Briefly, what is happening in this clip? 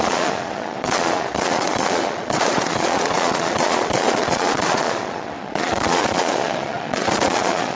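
Several consumer firework cakes lit at once, firing an unbroken string of launches and aerial bursts.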